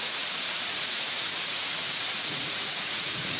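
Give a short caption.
Heavy thunderstorm rain pouring steadily onto a gravel driveway and trees, an even hiss.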